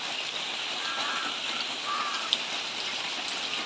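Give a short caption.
Steady rainfall, an even hiss with scattered drop ticks throughout.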